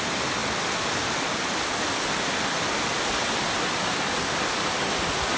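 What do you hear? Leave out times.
Whitewater rapids rushing over and between boulders in a river: a steady, even rush of water.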